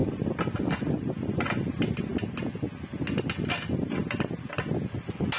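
Hand pop-rivet tool being squeezed again and again to set a rivet in a sheet-metal box, giving irregular sharp metallic clicks and clacks. A stronger snap comes near the end, as the rivet sets.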